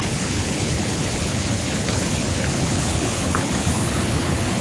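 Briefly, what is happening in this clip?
Waterfall pouring into a rock plunge pool: a steady, loud rush of falling water.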